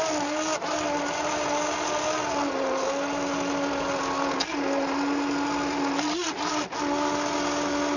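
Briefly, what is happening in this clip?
Hand-held immersion blender running in a pot of boiled potatoes and broth, pureeing the soup. Its motor whine is steady, dipping slightly in pitch now and then as the blade takes the load.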